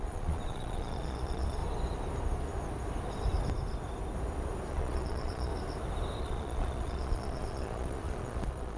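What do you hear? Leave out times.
Crickets and other night insects chirping.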